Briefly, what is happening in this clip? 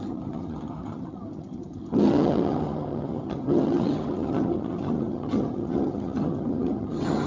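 Small narrow-gauge steam tank locomotives hissing steam.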